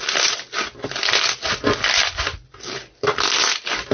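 Beaded green slime squeezed and kneaded by hand, giving a run of crackly, crunchy squishes as the beads are pressed through it, with a short pause about three seconds in.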